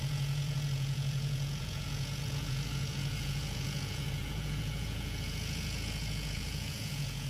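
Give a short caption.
Twin piston engines of an Aero Commander L-26B running at taxi power, heard from inside the cockpit as a loud, steady drone.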